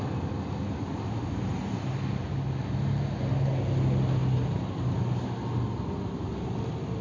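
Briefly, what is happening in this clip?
Engines of large buses running close by as they creep forward in jammed traffic: a steady low engine drone over general road traffic noise.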